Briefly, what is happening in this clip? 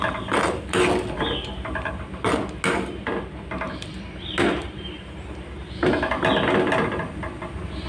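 Metal ladle stirring thick gravy with paneer cubes in a metal kadai, clinking and scraping against the pan in irregular knocks.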